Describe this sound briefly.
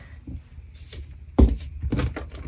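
Light clicks and taps of pencils and hands handled on a wooden desk.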